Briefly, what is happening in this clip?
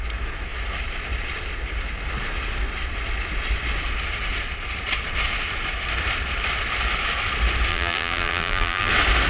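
Strong wind buffeting the microphone over a steady rush of choppy water and spray.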